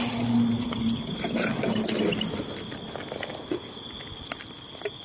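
Empty plastic drink bottles handled and knocked together on gravelly ground with dry leaves: scattered clicks, knocks and crinkles, the loudest just after the start and near the end.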